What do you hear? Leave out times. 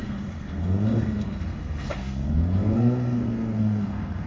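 BMW E36 320i's two-litre straight-six engine revving up and down again and again as the car drifts donuts on ice.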